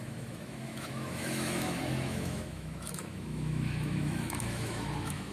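Engine noise of a motor vehicle, swelling and fading twice, with a few short sharp clicks.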